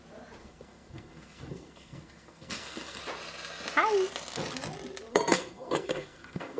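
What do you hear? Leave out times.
A metal ladle scooping blanching water from a stainless stockpot.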